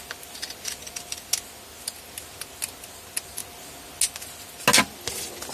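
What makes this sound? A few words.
scissors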